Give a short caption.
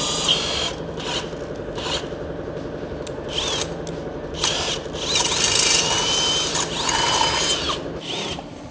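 Cordless drill running a 5/16-inch bit through a steel motorcycle frame tube, with a steady high whine from the bit cutting metal.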